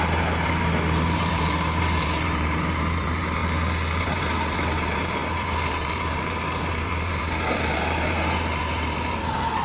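Hand-held gas torch burning steadily, a low rumble with an even hiss, heating the main bearing's center in the engine case so the case half will slip over the interference fit.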